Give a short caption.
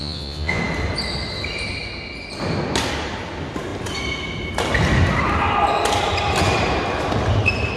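Badminton play in a large hall: sharp racket hits on the shuttlecock and short high squeaks of shoes on the court mat, again and again, with background voices.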